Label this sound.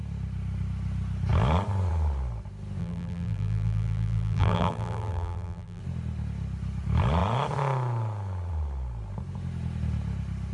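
car exhaust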